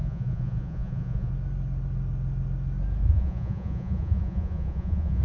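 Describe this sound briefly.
Pickup truck engine running steadily.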